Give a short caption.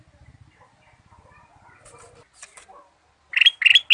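Ruby-throated bulbul (kutilang emas) singing.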